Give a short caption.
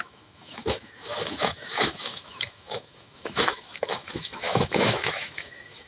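A Muscovy drake and a rooster fighting: irregular flurries of wing flaps and scuffling in dry twigs and leaves.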